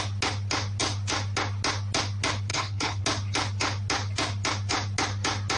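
Small hammer tapping lightly and quickly on an M10 bolt threaded into a power steering pump's pulley hub, an even run of about five metallic taps a second, driving the pump shaft out of the hub.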